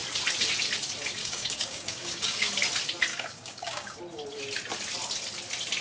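Water poured from a plastic basin splashing over a baby monkey and onto a plastic mat, with a quieter lull about three and a half seconds in.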